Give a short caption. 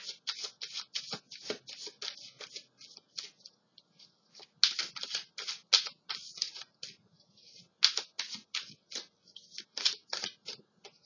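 A deck of tarot cards being shuffled by hand: faint, quick runs of card flicks and rustles, coming in several bursts with short pauses between.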